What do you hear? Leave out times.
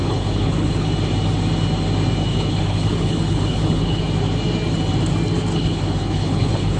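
Log truck's diesel engine running steadily to power its truck-mounted knuckleboom log loader, a constant low drone with a faint high steady tone over it.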